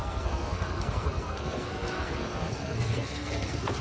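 Street ambience: a steady low rumble with indistinct voices in the background.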